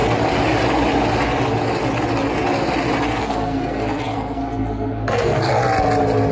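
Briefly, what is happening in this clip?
NASCAR stock cars' V8 engines running at racing speed, their pitch falling as they pass.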